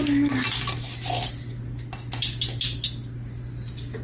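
Plastic measuring spoons on a ring clicking and clattering as they are handled, followed by a few scattered light taps.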